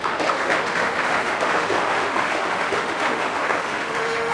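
Audience applause, many hands clapping, breaking out suddenly in response to a speaker's punchline.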